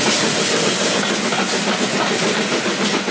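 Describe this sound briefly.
Steam locomotive working a train, with rapid, evenly repeating exhaust chuffs over a hiss of steam and the rumble of the train on the rails.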